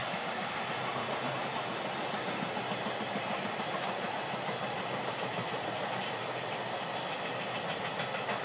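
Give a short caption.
Freight train of tank wagons hauled by an EF210 electric locomotive running past.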